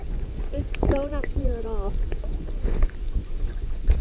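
Muffled low rumble and sloshing of water around a submerged camera. About a second in, a person's voice gives two short wavering calls, heard muffled.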